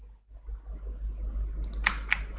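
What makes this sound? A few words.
computer mouse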